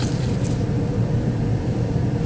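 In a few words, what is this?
slime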